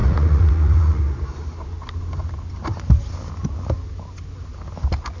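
Clicks and light rattles of car-stereo wiring and plastic harness connectors being handled, the sharpest click a little past three seconds in, over a steady low rumble that is stronger for the first second and a half.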